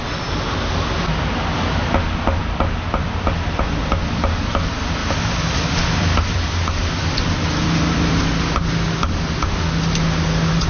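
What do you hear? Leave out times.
Cleaver chopping cooked meat on a thick wooden chopping block.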